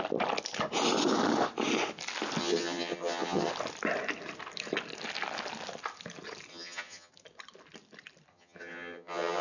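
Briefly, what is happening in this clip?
Slurping and chewing instant black-bean-sauce noodles (Chapagetti) up close.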